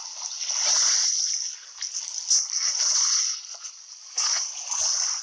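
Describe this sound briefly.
Small waves washing and splashing over a gravelly pebble shore, rising and falling in surges.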